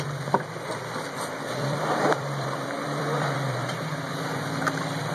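Jeep Wrangler YJ engine running at low revs while rock crawling, its pitch rising and falling with the throttle, with a few sharp clicks and knocks of tyres on rock.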